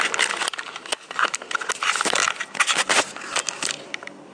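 Camera handling noise: a dense run of rustles, clicks and knocks for about four seconds as the camera is moved and turned.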